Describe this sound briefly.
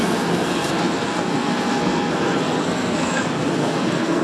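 Steady running noise of a ship's engine and deck machinery, an even rumbling hum with faint steady tones.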